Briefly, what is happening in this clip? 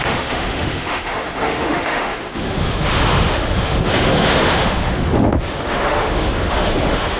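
Wind rushing over the microphone of a skier's action camera, mixed with the skis hissing and scraping over packed groomed snow. It gets louder and softer in surges as the skier turns.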